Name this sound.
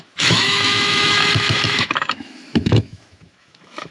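impact driver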